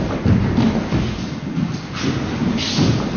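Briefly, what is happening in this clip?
Bare feet shuffling and sliding on tatami mats, with cloth swishing and soft thuds as partners are thrown and roll onto the mats during a Kinomichi throwing demonstration. There are irregular swishes.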